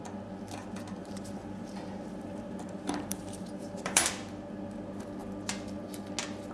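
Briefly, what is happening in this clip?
Small clicks and scrapes of a hex key turning out small screws from a plastic electrode holder, with gloved hands handling the small parts, over a steady electrical hum.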